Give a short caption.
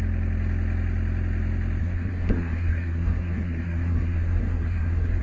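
Ford 555D backhoe's four-cylinder diesel engine idling steadily while the backhoe is worked.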